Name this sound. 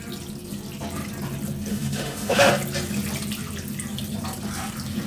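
pouring water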